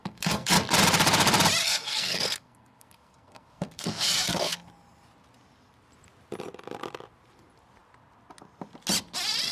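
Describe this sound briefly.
A power driver running in short bursts as it backs screws out of an RV water heater's mounting frame.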